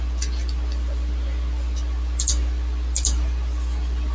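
Computer mouse clicking: two quick pairs of clicks a little under a second apart, over a faint steady hum.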